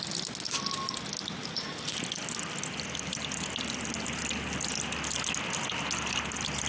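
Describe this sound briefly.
Water dripping and trickling, with many small irregular splashes.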